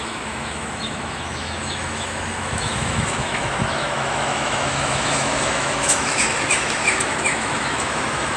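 Birds calling in short chirps, with a quick run of them about six and a half seconds in, over steady background noise. A low hum and a few knocks sit under the first half.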